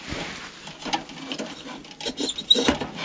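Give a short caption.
Hands handling a metal hurricane oil lantern on a slatted wooden table: scattered small clicks, taps and rustles.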